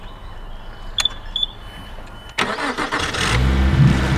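Honda 90 VTEC four-stroke outboard being started by key: two short beeps, then the starter cranks briefly and the engine catches at once, settling into a steady idle for the last second or so.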